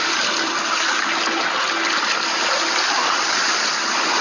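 Rough, stormy sea: waves breaking and water splashing around an inflatable life raft, a steady, dense rush of water.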